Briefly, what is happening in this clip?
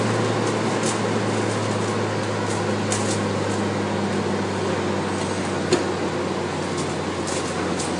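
A straw-handling machine running steadily, its slatted hopper conveyor carrying loose straw. A loud low hum and an even hiss.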